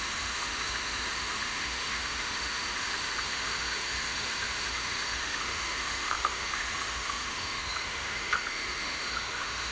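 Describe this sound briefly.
KitchenAid stand mixer running steadily, beating cake batter in a glass bowl, its motor making a steady whir with a high thin whine.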